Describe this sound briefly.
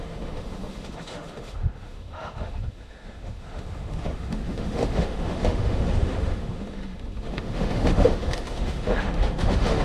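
Gravel bike rolling over a gravel road: tyres crunching and the bike rattling over a steady low rumble.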